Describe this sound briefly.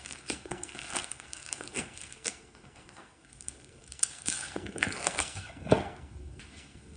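Hands squeezing and kneading a big fluffy slime mixed with foam beads and sprinkles: a long run of irregular sticky crackles and pops.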